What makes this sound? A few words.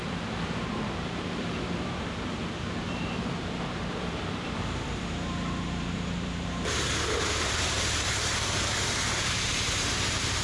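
pressure washer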